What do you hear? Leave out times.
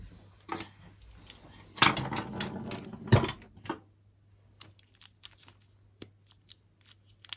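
Hands handling a plastic UK three-pin plug and braided fabric lamp cable: rustling cable and small plastic clicks.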